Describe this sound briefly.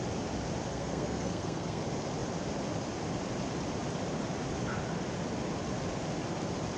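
Heavy tropical rain pouring down steadily: a dense, even hiss of water that does not let up.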